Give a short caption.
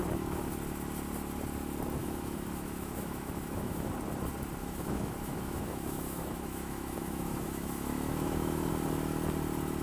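ATV engine running steadily under way.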